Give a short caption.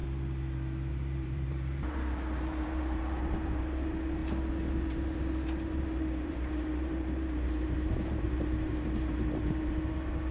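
Diesel engines of an excavator and an idling dump truck running steadily.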